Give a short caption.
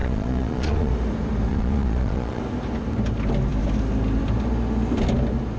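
CAT 304 CR mini excavator's diesel engine running steadily under work. Scattered sharp clanks and knocks come from the bucket and arm working dirt.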